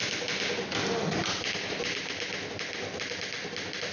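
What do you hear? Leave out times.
1911 Underwood No. 5 standard typewriter being typed on fast: a rapid clatter of typebars striking the platen, broken by a few brief pauses.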